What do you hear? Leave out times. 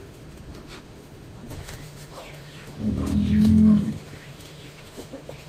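Chickens clucking faintly, with short high peeps, among scattered sharp clicks and knocks.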